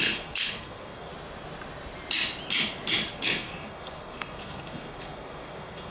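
Sharp knocks with a ringing tone, struck in quick groups: three at the start and four more about two seconds in, roughly three a second, over a faint steady background hiss.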